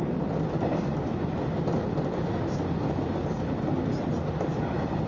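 Electric train running at speed, heard from inside the front cab: a steady rumble of wheels on the rails.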